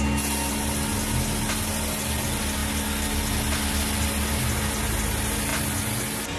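Tormach 1100M CNC mill cutting a 5-inch aluminium billet under flood coolant: a steady spindle tone with low rumble, and a high hiss of coolant spray and cutting that starts about half a second in and stops shortly before the end.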